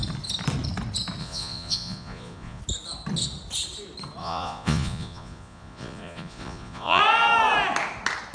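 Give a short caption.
Basketball bouncing and being dribbled on a hardwood gym floor, with many sharp knocks, running footsteps, shoe squeaks and players' voices calling out, echoing in a large gymnasium.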